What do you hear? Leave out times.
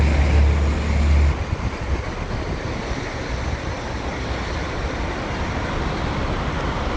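Wind buffeting the microphone with a low rumble over the noise of cars driving slowly on a snowy road.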